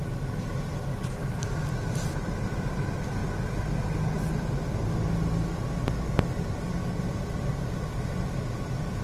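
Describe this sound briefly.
Steady low hum of a car engine idling, heard from inside the cabin.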